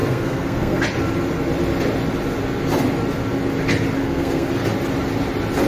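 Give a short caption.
Bakery dough-sheeting machine running steadily, its rollers and chain conveyor making a constant mechanical hum.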